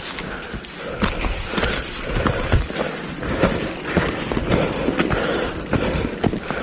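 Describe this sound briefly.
Mountain bike on a snowy trail: continuous crunching of snow under the tyres with irregular rattling clicks from the bike.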